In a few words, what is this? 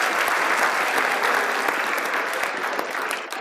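applause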